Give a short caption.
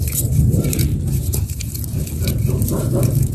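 Dry banana-stem fibre strips being rubbed and bent back and forth between the hands to soften them, giving a constant run of small dry crackles and rustles over a low steady rumble.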